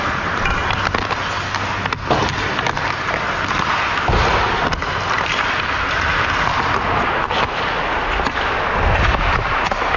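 Ice hockey warmup close to a skater: skate blades scraping and carving on the ice in a continuous hiss, with scattered sharp cracks of pucks struck by sticks and hitting the boards.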